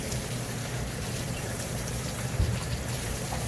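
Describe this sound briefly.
Steady rush of running water over a low hum.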